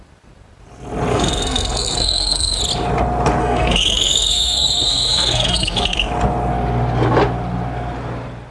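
Power drill spinning up and boring a pilot hole through the end of a galvanized steel bracket on a wooden 2x4, with two high-pitched screeching passes of the bit cutting the metal over a steady motor hum, then running down.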